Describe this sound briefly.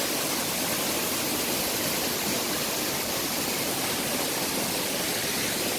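Waterfall in heavy flow: a steady, loud rush of pouring water, running high after recent rain.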